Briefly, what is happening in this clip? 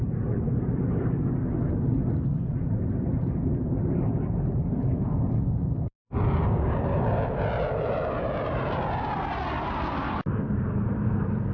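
Blue Angels F/A-18 Super Hornet jets flying past: a steady jet-engine roar.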